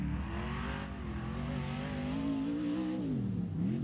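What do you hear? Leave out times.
Off-road race truck's engine running hard on a dirt track, its pitch climbing steadily.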